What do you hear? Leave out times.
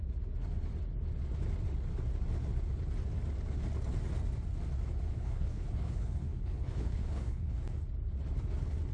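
Vehicle driving.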